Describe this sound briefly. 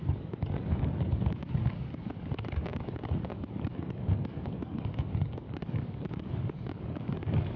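Large aerial fireworks display: many shell bursts and launches banging in quick, overlapping succession with no pause.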